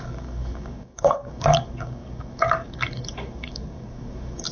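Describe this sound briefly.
A few scattered wet splats and clicks from crepe batter in a glass mixing bowl as milk is poured in and stirred with a spatula.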